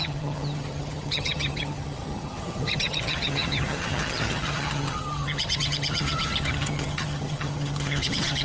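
Small birds chirping in several short bursts of fast repeated notes, over a steady low hum. About three to four seconds in, a large cloth flaps as it is shaken out.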